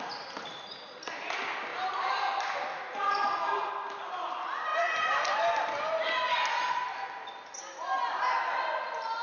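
Basketball game in a gym: voices of players and spectators calling out over each other, with a basketball bouncing on the hardwood court and brief high sneaker squeaks, in the echo of a large hall.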